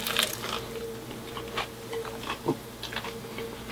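A person chewing a mouthful of battered, deep-fried bacon cheeseburger, with faint, irregular crunches and mouth clicks.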